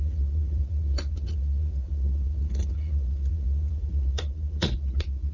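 Scattered sharp metallic clicks and taps, about seven at uneven intervals, as steel needle-nose pliers hook coil springs onto the governor weight plates of a Ford Model B distributor. A steady low hum runs underneath.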